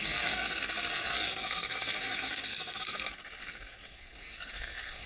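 Male magnificent frigatebird's courtship display: a rapid, buzzy drumming rattle made with the inflated red throat pouch, easing off a little past halfway.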